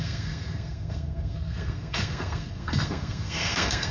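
Low steady hum under quiet rustling and a few soft knocks as things on a closet shelf are handled and moved about, the sharpest knock near the end.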